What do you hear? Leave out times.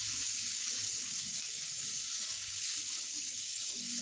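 A steady high hiss, the loudest sound, with scattered light taps of a knife on a plastic cutting board as a whole fish is cut.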